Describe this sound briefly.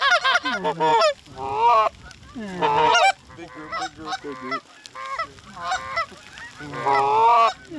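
Canada goose honks and clucks in rapid, loud, repeated runs, with short pauses between the runs.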